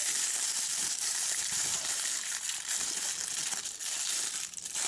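Thin clear plastic bag crinkling and crackling continuously in the hands as it is squeezed and worked around a small phone holder inside it.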